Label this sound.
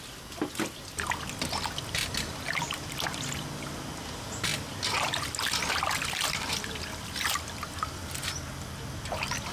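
pouring water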